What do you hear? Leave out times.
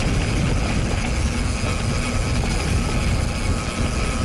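Wind buffeting an action camera's microphone while a mountain bike is ridden, mixed with tyre and trail rumble: a loud, steady, low rushing noise.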